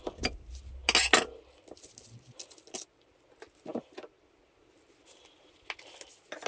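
Metal clinks and knocks of a seal-fitting tool being unscrewed and lifted off a Rohloff Speedhub, its steel parts knocking together. The loudest clinks come in a quick cluster about half a second in, followed by scattered single clicks.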